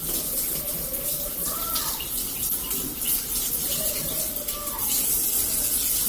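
Kitchen sink tap running: a steady rush of water that shuts off suddenly near the end.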